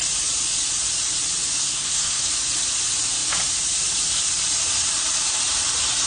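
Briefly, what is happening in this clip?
Sliced vegetables sizzling steadily in hot oil in a nonstick frying pan as they are stir-fried with a spatula, with a few light clicks.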